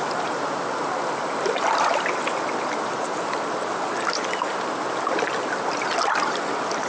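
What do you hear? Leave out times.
Small waves lapping against shore rocks.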